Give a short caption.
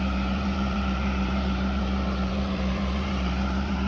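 Fiat 640 DT tractor's diesel engine running steadily under load while pulling a reversible plough through the soil.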